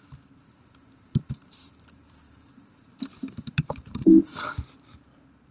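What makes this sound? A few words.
computer keyboard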